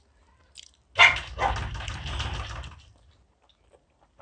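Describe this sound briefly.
Close-up eating sounds: chewing, lip smacking and fingers working chicken biryani on plates, heard as many small scattered clicks.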